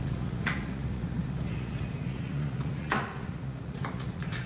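Sharp plastic clicks and knocks of a tank bag being fitted and buckled onto a motorcycle's fuel tank, a handful of them with the loudest about three seconds in, over a steady low rumble.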